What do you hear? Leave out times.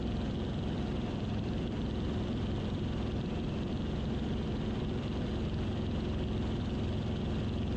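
Yak-3 fighter's piston engine droning steadily in flight, heard from inside the cockpit, with no change in pitch or power.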